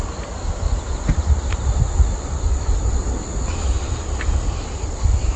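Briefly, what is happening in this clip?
Wind buffeting the microphone as an irregular low rumble, with a steady high-pitched insect trill behind it.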